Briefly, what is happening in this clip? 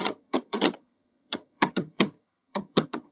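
Small magnetic balls clicking sharply as they snap onto one another, in quick runs of clicks with silent pauses between.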